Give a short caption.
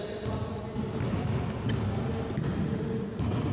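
Basketball bouncing and thudding on the sports-hall floor during play, with players' voices.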